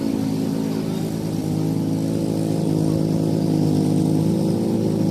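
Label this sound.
engine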